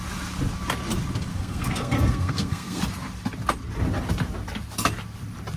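Irregular knocks, clicks and shuffles of someone moving through a small aircraft's cabin to its door, over a faint steady hum; one louder knock comes near the end.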